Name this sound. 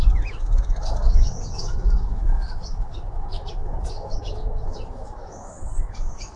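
birds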